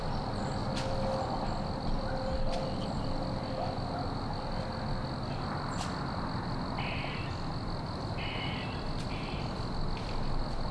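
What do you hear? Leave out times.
Woodland ambience.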